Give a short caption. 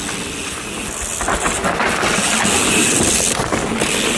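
Mountain bike ridden fast down a dirt woodland trail past the camera, again and again: tyres tearing through dirt and loose leaf litter, each pass swelling as the rider comes near and fading as he goes, with knocks and rattles over bumps. The sound breaks off suddenly several times.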